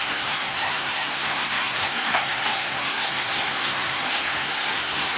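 Steady rain, an even hiss, with faint scattered light ticks over it.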